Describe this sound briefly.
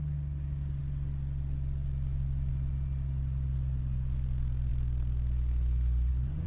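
Car engine starting with its newly installed Volant cold-air intake. After a couple of clicks.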